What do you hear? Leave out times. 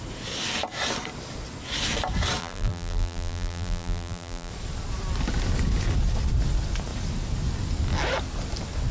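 Kitchen knife slicing through a lemon and knocking on a wooden cutting board.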